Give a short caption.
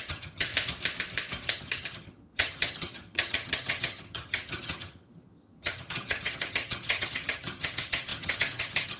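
Speed typing on a 1900 Densmore No. 4 typewriter.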